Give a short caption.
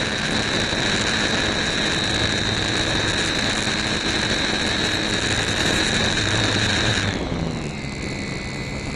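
Electric motor and propeller of a HobbyZone Super Cub RC airplane whining, heard from a camera on the plane with wind rushing past.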